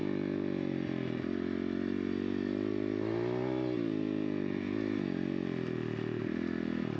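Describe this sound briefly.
Apollo RFZ 125cc pit bike's single-cylinder four-stroke engine running under way, revving up and easing off several times.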